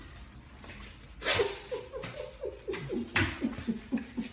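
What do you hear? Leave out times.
A woman laughing in several breathy bouts, each a run of quick pulses that falls in pitch, with audible breaths between them.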